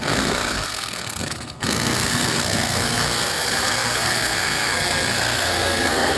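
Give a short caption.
Electric fillet knife running as it cuts a fillet off a crappie. It is switched off and on several times.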